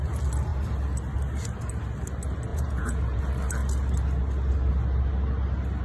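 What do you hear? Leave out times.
Steady low rumble of wind buffeting the phone's microphone, with faint light clicks and jingles of the dogs' collar tags and leash clips.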